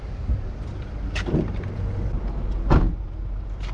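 A steady low rumble with three short, sharp clicks or knocks, the loudest about three seconds in.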